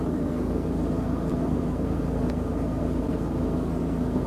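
Van engine idling: a steady, even hum heard from inside the cab.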